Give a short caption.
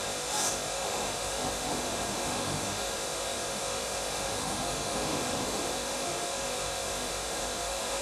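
Bench grinder's wire wheel spinning with a metal tin pressed against it: a steady motor hum under the harsh scratching of wire bristles on sheet metal.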